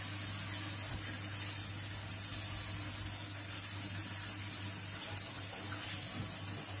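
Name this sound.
running water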